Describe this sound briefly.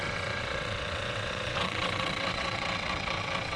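Knee mill table power feed motor running as it drives the table: a steady mechanical whine with several tones.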